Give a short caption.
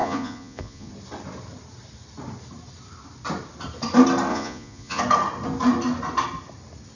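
Utensils clinking and scraping in a plastic container of cake batter, with brief murmured children's voices.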